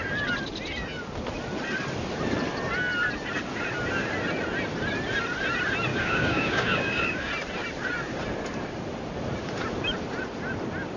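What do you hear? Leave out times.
A flock of birds calling, many short overlapping calls that come in two long surges, over a steady low rumble.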